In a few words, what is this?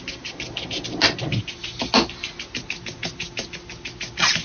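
paintbrush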